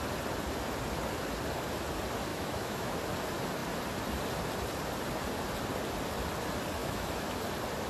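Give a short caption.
River rapids: water rushing and churning over and around boulders in a steady, unbroken rush.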